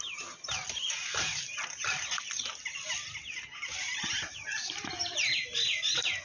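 Mynas calling: many short, repeated downward-sliding calls, with a quick run of them about halfway through and a few sharp clicks among them.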